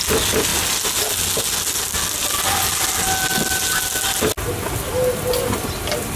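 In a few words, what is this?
frying food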